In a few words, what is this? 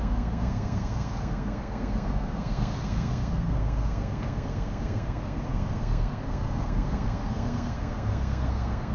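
rumble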